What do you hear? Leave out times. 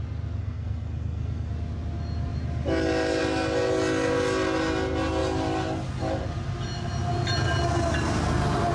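Diesel locomotives of a BNSF freight train approaching and passing.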